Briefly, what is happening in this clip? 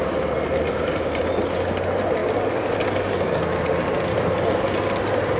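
O gauge model diesel passenger train running along the track: a steady hum of the locomotive's motors with the rumble of the wheels on the rails.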